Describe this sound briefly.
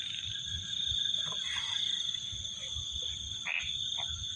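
A steady chorus of calling frogs: several unbroken high-pitched trills at different pitches, with scattered short calls over them.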